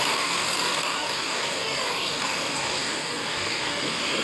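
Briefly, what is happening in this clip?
Remote-control toy excavator at work on gravel, giving a steady engine-like running sound.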